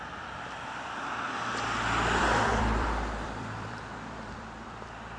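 A car passing by on the road, its tyre and engine noise building to a peak about halfway through and then fading away.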